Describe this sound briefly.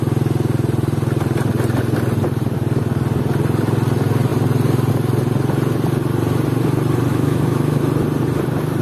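Motorcycle engine running steadily while riding along, heard from on the bike.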